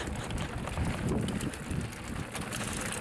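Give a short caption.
Raleigh Tekoa 29er hardtail mountain bike descending a rough dirt singletrack: tyres on dirt and the unsuspended frame and drivetrain clattering and rattling over the bumps, with rush of air on the microphone.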